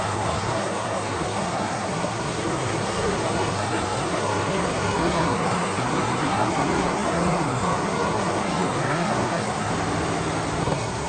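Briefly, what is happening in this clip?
1997 Toyota 4Runner's 3.4-litre V6 (5VZ-FE) idling steadily after a cold start.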